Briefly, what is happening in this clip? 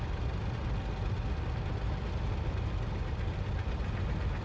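Engines of vintage farm tractors running steadily as a line of them drives past.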